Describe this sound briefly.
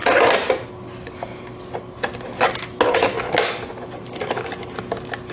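Plastic clicks and clacks from a portable cassette recorder being handled: a cassette being loaded into the deck and the piano-key buttons pressed. The sounds come in several short bursts of quick clicks.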